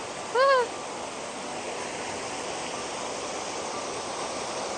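Steady sound of flowing river water. About half a second in, a short, loud pitched call rises and falls in pitch once.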